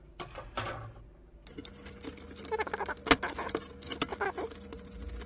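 Handling noise from the opened pulse oximeter's parts: scattered light clicks, taps and rustles, busiest in the middle. A faint steady hum comes in about one and a half seconds in.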